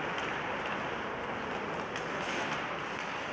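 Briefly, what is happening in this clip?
Live ice hockey rink sound: a steady wash of arena noise and skating, broken by several sharp clacks of sticks hitting the puck.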